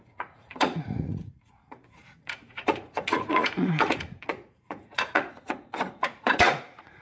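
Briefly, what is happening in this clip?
Water pump being worked loose from a 1.6 N16 engine by hand: a run of irregular metal clicks, knocks and rattles as it is wiggled against its mounting.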